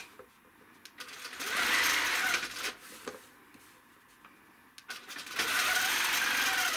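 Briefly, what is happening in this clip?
Handi Quilter longarm quilting machine stitching in short stop-start runs, about a dozen bursts of needle noise with pauses between them, as it sews along a quilting ruler that is moved between runs.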